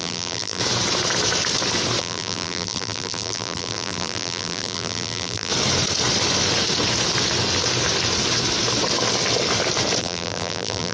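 Pot of spiced yogurt-and-water curry base boiling with a steady bubbling, with scattered small plops and splashes as beef kofta meatballs are dropped in one at a time.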